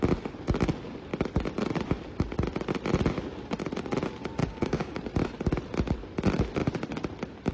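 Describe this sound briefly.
Aerial firework shells bursting in a rapid barrage of many overlapping bangs.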